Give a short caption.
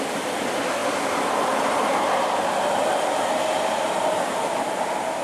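Electric metro train on an elevated track running past.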